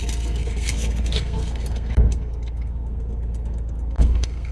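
Close-up eating sounds: a foil wrapper crinkling and small crackles of chewing, over a steady low car-cabin hum. Two louder handling noises stand out, about two seconds in and again near the end as a plastic water bottle is lifted for a drink.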